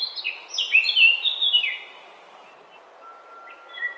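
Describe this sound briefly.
Birds chirping in quick runs of short, high notes over a faint steady outdoor hiss.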